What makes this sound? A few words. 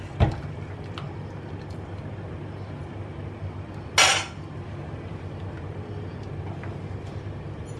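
ladle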